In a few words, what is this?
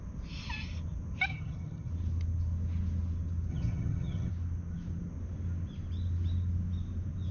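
bird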